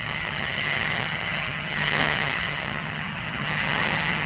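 Steady rushing noise with a low, even hum underneath.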